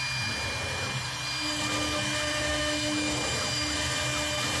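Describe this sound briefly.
CNC router spindle motor running with a steady high whine while its small bit engraves grid lines into the spoilboard. A lower tone from the machine's axis drive starts and stops several times as the head moves from line to line.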